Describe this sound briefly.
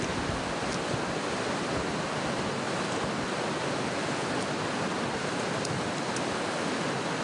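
Steady rush of river rapids, with a few faint clicks.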